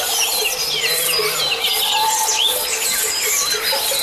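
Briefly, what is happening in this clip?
Morning chorus of many songbirds chirping and trilling over one another, with a low steady hum underneath.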